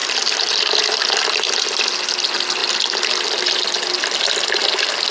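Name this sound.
pouring water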